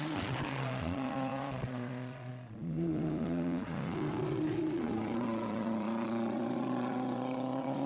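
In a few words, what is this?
rally car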